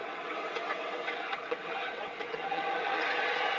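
Cricket-ground crowd chatter: a steady murmur of many overlapping voices, with no single voice standing out.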